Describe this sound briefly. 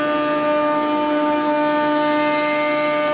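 C.R. Onsrud 148HD25 CNC machining center's spindle and end mill cutting 3-inch-thick friction stir welded aluminum.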